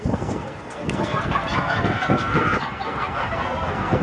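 A public-address announcement over loudspeakers, a nasal, wavering voice, amid crowd chatter.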